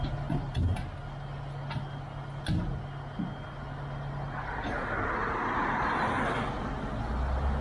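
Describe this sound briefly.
Fire truck engine idling with a steady low hum.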